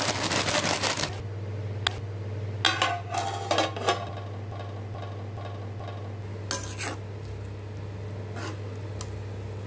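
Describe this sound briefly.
Metal utensils clinking and scraping against a steel pan and plate as cooked rice vermicelli is stirred and drained. A steady low hum runs underneath.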